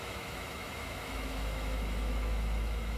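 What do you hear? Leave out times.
Electric heat gun running steadily, a hiss of blown air.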